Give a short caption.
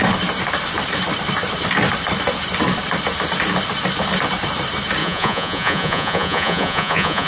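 Spinning wheel running while yarn is spun: a steady low hum with many small, irregular clicks.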